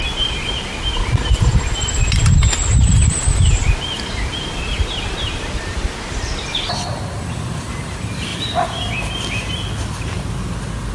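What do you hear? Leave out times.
Small birds singing in woodland: repeated short, high, falling trills and chirps over a soft outdoor background.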